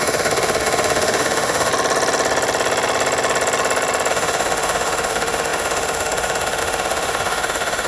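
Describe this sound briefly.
Jensen 25GR live-steam model engine running steadily on its first steaming, a fast, even mechanical beat over a steady whirr, its belt driving a small generator.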